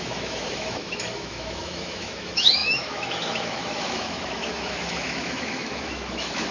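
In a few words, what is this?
canary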